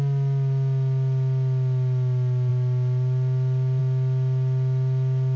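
Triangle-wave output of a DIY-built Befaco Even analog VCO sounding a steady tone. Its pitch glides slightly down in the first second as the fine-tune control is turned, then holds steady on a C.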